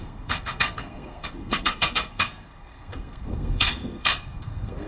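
Garlic butter spitting and crackling on the hot grill plate of a portable gas camping stove: an irregular run of sharp pops, over a low wind rumble on the microphone.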